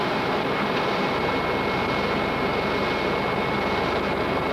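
Steady jet noise in a Boeing 727 cockpit at takeoff power during the takeoff and climb-out, with a thin steady high whine over it.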